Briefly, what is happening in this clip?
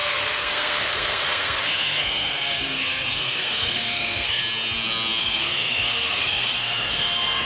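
Bosch GWS 7-115 angle grinder with a cut-off disc cutting through a square steel tube.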